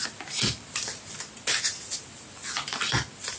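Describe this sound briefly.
Lenormand oracle cards being shuffled by hand: faint rapid card flicks and riffles.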